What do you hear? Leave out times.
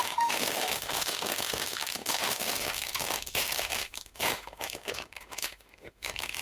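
Plastic mailer bag crinkling and rustling as it is handled and opened close to the microphone.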